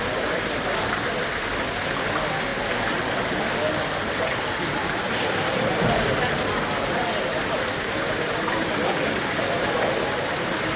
Ronda, Prowincja Malaga, Hiszpania - Setting up
Cafe setting up it's tables, fountain, German tourists and stray dogs. Recorded with Zoom H2n.